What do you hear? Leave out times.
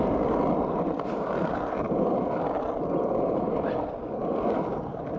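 Skateboard wheels rolling on the asphalt of a pump track: a loud, steady rumble with a faint steady whine through it, as the board is pumped around the rollers and banked turns.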